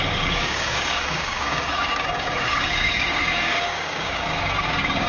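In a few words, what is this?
reciprocating saw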